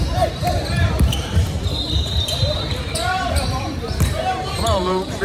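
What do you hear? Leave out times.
Basketball game sounds in a large echoing gym: a basketball bouncing on the hardwood court, with indistinct voices and shouts from players and onlookers throughout and a few short high squeaks.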